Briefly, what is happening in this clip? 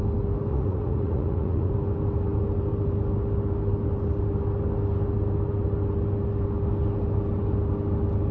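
Car driving along a highway, heard from inside the cabin: a steady drone of engine and tyre noise.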